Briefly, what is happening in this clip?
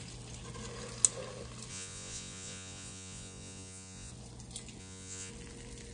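Crappie frying in hot oil in a pan, a steady sizzle.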